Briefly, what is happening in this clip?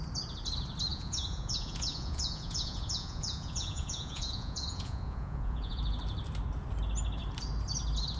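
A songbird singing long runs of rapid, repeated high notes, pausing briefly between runs.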